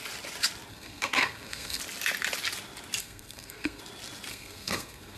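Green plastic wrap crinkling and tearing in irregular crackles as it is pulled off a part by hand, with one sharp tap about four and a half seconds in as a folding knife is set down on the bench.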